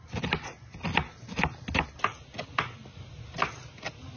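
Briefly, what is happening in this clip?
Knife chopping on a cutting board.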